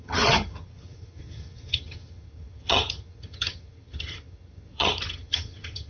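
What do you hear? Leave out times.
Paper wrapper tearing and rustling, with scattered small clicks and knocks, as sticks of margarine are unwrapped and handled.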